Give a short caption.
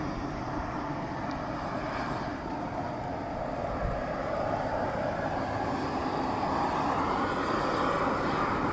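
Beryl Spring's steam vent and violently boiling pool roaring steadily: a continuous rushing hiss of escaping volcanic steam and agitated near-boiling water.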